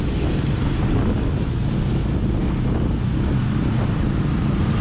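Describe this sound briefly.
Steady loud rumble of wind and road noise while riding through traffic, heard on an action camera's microphone.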